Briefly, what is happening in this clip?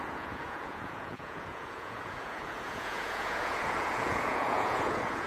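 Gale-force wind gusting, swelling and fading several times, with wind buffeting the microphone.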